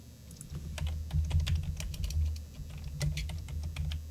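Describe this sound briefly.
Typing on a computer keyboard.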